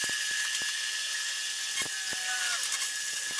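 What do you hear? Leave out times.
Stick welder arc crackling and sizzling steadily as steel tubing is welded, with many sharp pops and a steady high whine underneath.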